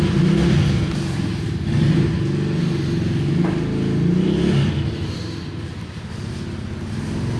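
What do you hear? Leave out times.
A motor vehicle's engine running.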